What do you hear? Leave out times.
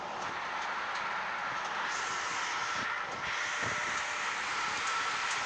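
Steady road noise from beneath a semi-trailer travelling at highway speed: tyre roar, wind and rattle recorded from a hammock slung under the trailer.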